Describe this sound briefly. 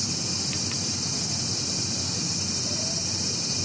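Steady, high-pitched chorus of summer insects shrilling without a break, over a low background rumble.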